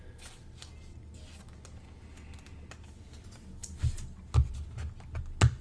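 A trading card being handled and slid into a clear plastic sleeve and a rigid top loader: soft plastic rustling, then several sharp clicks and light knocks in the second half. A steady low hum runs underneath.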